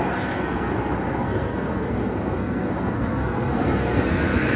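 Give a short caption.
An engine passing by.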